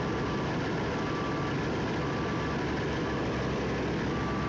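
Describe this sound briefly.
Heavy machinery engines running steadily: a skid-steer loader working near a parked semi-truck.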